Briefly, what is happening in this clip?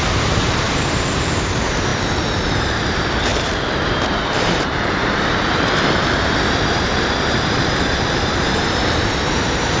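Radio-controlled model aeroplane in flight, heard from a camera mounted on it: a steady rush of air and motor noise with a high whine that falls and rises in pitch.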